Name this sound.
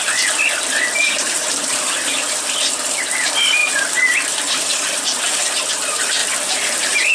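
songbird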